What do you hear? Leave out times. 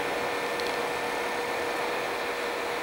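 Serbian Railways class 711 diesel multiple unit standing idle, its diesel engines and fans running with a steady hum and a constant whine.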